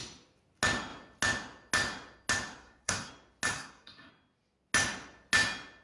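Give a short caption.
Blacksmith's hand hammer striking hot iron on an anvil, each blow ringing.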